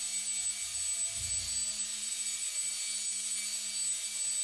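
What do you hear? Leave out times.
Twin electric ducted fans on the hub of a scratch-built balsa tip-jet helicopter, running at speed and spinning the rotor: a steady high whine that steps up in pitch a few times. The rotor turns slower than intended, which the builder takes as a sign the fans need spacing further out for more torque.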